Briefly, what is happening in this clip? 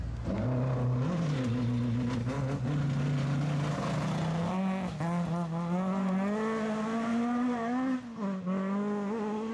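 Ford Escort Mk2 rally car's engine at full throttle. The engine note climbs steadily as it accelerates.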